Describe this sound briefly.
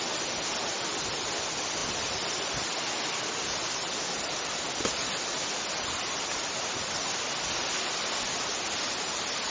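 Steady rush of a small waterfall and a mountain stream splashing over rocks.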